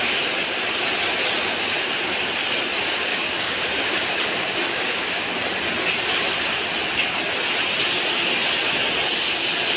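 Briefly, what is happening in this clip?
Heavy rain pouring down in strong wind: a loud, steady rushing hiss with no let-up.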